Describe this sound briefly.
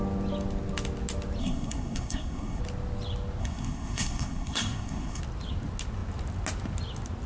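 Wood fire crackling in a stainless steel fire pit: sharp pops and snaps at irregular intervals, with a few louder cracks.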